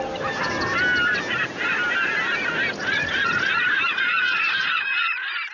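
A flock of birds calling, many short calls overlapping, over a low rumble that stops near the end as the calls fade out.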